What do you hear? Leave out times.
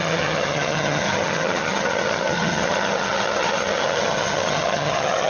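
Radio-controlled model helicopters running: a steady high whine over rotor and motor noise, which sweeps slowly up and down in pitch as one flies back and forth overhead.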